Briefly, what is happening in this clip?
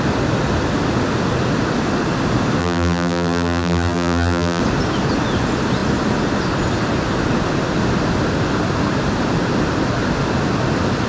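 A river rushing steadily, running high and strong after days of rain.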